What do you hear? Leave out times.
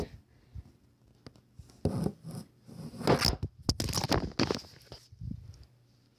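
Handling noises from slime-making materials: irregular crinkling and scraping with sharp clicks, coming in bunches with short quiet gaps.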